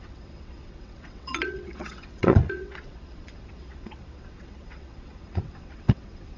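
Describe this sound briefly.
A spoon knocking and clinking against a glass measuring cup while seasonings are spooned in and a sauce is stirred.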